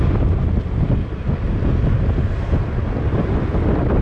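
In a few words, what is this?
wind noise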